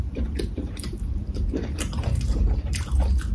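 A person chewing a mouthful of rice eaten by hand, faint, with many small wet clicks and smacks.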